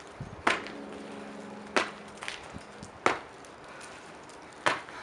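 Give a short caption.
Sneakers landing on asphalt with each donkey kick.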